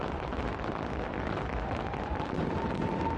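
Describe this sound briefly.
Fireworks display: a dense, continuous crackling and popping of bursting shells, with some low rumble underneath.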